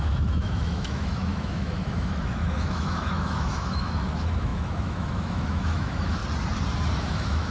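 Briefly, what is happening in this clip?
Steady rumble of road traffic passing over a bridge.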